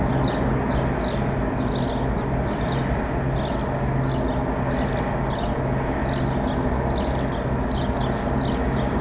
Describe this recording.
Ambiente el el campo de Vilanova. Gorriones, molinillo y una segadora. WLD